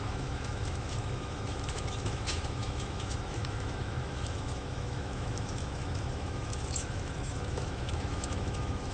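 Sparse light clicks and crackles of live prawns' shells and legs being handled in the hand, over a steady low rumble.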